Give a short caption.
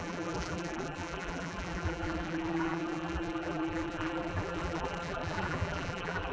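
Boeing 787-9's Rolls-Royce Trent 1000 turbofans at takeoff thrust on the runway roll: a steady jet roar that grows slightly louder.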